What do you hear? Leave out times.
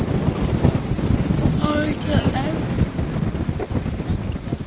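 Wind buffeting the microphone as a rough, uneven low rumble.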